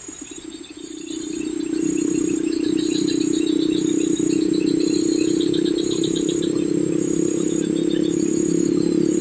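Insects calling, crickets among them: repeated pulsed trills and a thin, steady high buzz. Under them runs a steady low drone that fades out briefly at the start and comes back about one and a half seconds in.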